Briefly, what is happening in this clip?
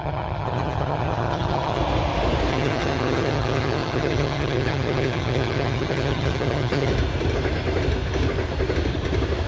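EP2K passenger electric locomotive hauling a passenger train past.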